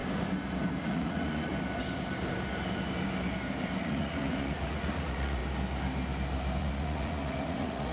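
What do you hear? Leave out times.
Long diesel freight train passing close, led by a Norfolk Southern Dash 9-40CW with a consist of SD60, SD90/43MAC, SD70ACe and SD70M locomotives.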